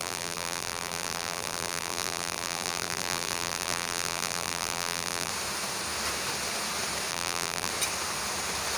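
Heavy rain falling: a steady, even rushing hiss.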